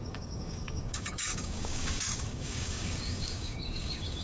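Outdoor ambience: a thin high whistle in the first second and a run of short, quick bird chirps near the end, with two brief rustling noises about a second and two seconds in, the loudest sounds here.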